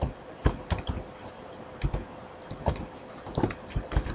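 Someone typing a password on a computer keyboard: irregular clicking keystrokes.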